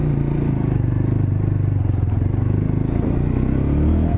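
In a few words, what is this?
motorcycle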